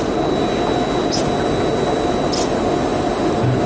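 Small hobby servo motors of a robot arm: a faint steady high whine with four brief high-pitched chirps, about one every 1.25 seconds, as the arm steps between commanded positions.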